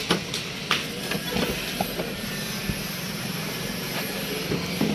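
Steady workshop background rumble with a few sharp clicks and knocks from parts being handled during a car accessory installation.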